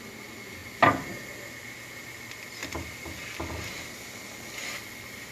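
A sharp knock about half a second in, then a few lighter knocks: a cooking utensil striking a frying pan while the egg-topped pancake is being turned.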